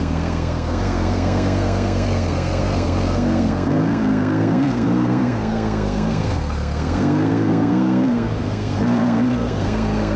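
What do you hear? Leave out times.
KTM dirt bike engine under way on a trail, revving up and down over and over as the throttle is worked.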